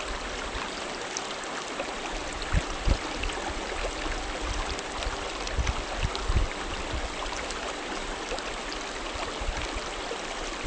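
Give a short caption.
Shallow mountain stream running and splashing over rocks, a steady rush of water with occasional low thumps.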